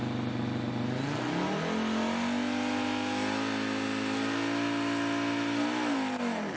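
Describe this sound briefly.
Rally car engines at a rally sprint.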